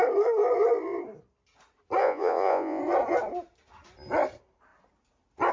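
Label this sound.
dog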